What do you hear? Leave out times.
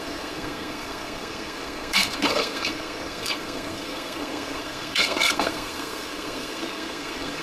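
A long metal spoon scraping and clinking in a large metal cooking pot as vegetables are stirred, in scattered knocks.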